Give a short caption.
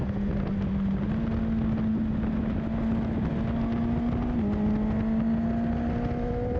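Four-cylinder sport-bike engine under way, with wind rush on the microphone.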